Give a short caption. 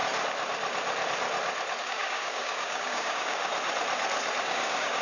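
Diesel engine of a historic working narrowboat running steadily at low revs, with an even thudding beat.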